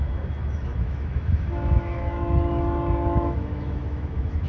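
Distant GO Transit commuter train sounding its multi-note horn as it approaches the station: the tail of a short blast right at the start, then one longer blast of about two seconds that fades out, over a steady low rumble.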